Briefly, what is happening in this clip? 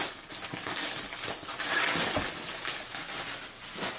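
Packaging crinkling and rustling in irregular bursts as items are handled and lifted out of a box, with a few brief pauses.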